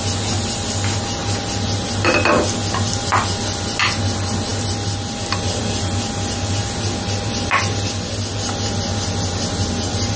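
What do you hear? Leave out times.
A wooden spoon scraping and tapping as it spreads tuna salad on a slice of toast on a bamboo cutting board.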